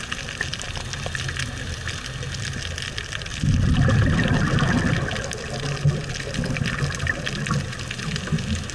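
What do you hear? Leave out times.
Scuba diver breathing through a regulator underwater.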